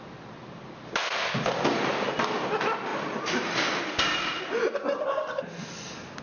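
Excited yelling and laughter from young men, breaking out suddenly about a second in, mixed with scattered sharp knocks and thumps.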